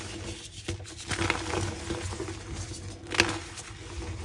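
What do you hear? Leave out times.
Close-miked crunching and chewing of pink gym chalk: irregular dry crunches and crackles, with a faint steady hum underneath.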